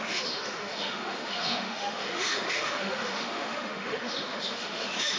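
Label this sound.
bird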